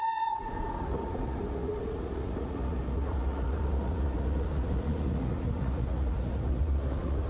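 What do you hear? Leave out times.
Berlin S-Bahn class 485 electric train pulling away and passing close by.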